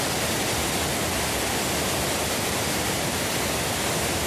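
Water rushing steadily out of a hydroelectric dam's open outlet gates into a concrete discharge channel, a loud, even roar of falling water.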